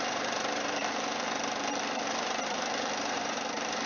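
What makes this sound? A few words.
lawn mower engine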